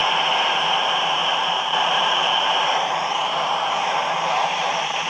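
Steady hiss of static from a handheld 2-metre FM transceiver tuned to the ISS downlink, with no voice coming through.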